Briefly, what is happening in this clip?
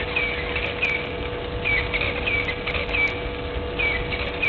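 Egyptian goose goslings peeping: short, high chirps, each dipping slightly in pitch, in quick runs of several with short pauses between, over a faint steady hum.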